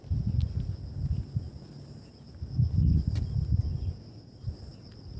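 Insects, crickets or cicadas, trilling in a steady high drone, with irregular low thumps and rumbles, the loudest about two and a half seconds in.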